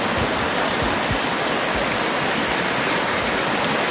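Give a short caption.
A swollen, muddy creek in high flow.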